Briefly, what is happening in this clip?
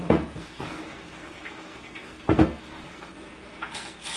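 Kitchen clatter at a sink.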